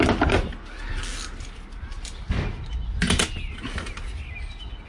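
Hand tools being handled: a few sharp clicks and knocks at the start, once more about two and a half seconds in, and a quick group just after three seconds. Faint birdsong chirps in the background in the second half.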